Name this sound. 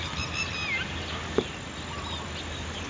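outdoor ambience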